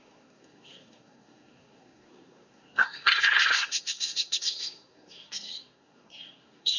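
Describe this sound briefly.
Male Japanese quail calling for a mate.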